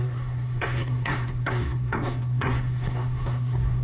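Writing on a lecture board: a run of about seven short rubbing strokes, irregularly spaced, over a steady low hum.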